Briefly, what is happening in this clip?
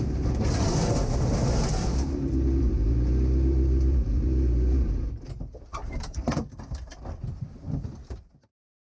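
Speedcar GTR race car engine revving hard and changing up and down through the gears, its pitch rising and falling, heard first at the roadside and later from inside the cockpit.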